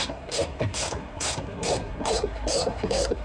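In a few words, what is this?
ratchet wrench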